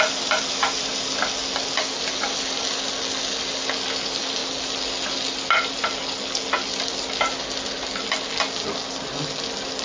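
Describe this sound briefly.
Diced bacon frying and sizzling in a pot as a grated-potato mass is scraped into it from a glass bowl, with a steady hiss and many sharp clicks and taps of the spatula on the bowl and pot.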